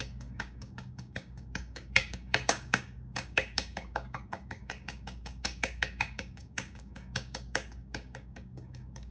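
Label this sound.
clicking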